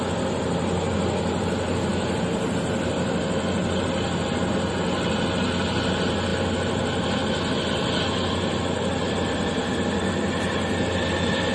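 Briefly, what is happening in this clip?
Steady low engine drone of a large container ship passing close by.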